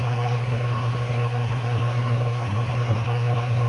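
Steady low-pitched hum with faint higher tones above it, unchanging throughout, with no separate sounds on top.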